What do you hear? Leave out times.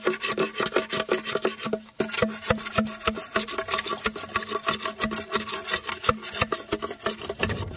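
A few sharp knocks.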